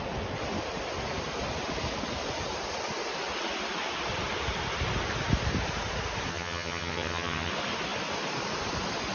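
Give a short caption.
Steady rush of water sliding and splashing down a steep granite rock slab at the head of a waterfall.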